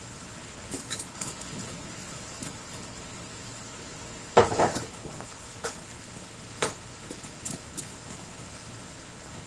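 Metal ladle clinking and scraping in a nonstick pan as broth is spooned over braised chicken and vegetables: a few light clicks, one louder knock about four seconds in, over a low steady hiss of the pan simmering.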